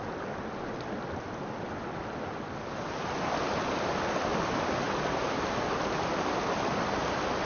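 Water of a small, shallow rocky creek rushing over stones in a steady rush that grows louder and brighter about two and a half seconds in.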